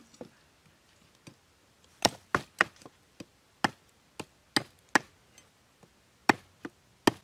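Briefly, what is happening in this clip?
Machete blade chopping into a peeled forked wooden stick resting on a log.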